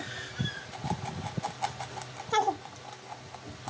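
Close-up eating sounds from a hand-eaten meal of fried tilapia and rice: a sharp click at the start, then small smacking and chewing clicks a few times a second. About two and a half seconds in comes a short, loud squeal that falls steeply in pitch.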